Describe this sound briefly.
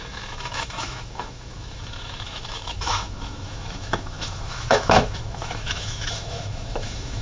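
Small scissors snipping the edge of a paper cutout, faint, with paper rustling and sliding as the cutout is handled.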